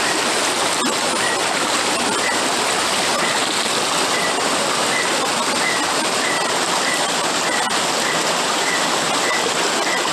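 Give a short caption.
Shallow rocky river rushing steadily over stones.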